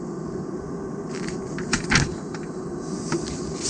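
Glossy magazine pages being handled and turned: a few soft paper rustles and light taps, with a louder rustle of the page turning near the end.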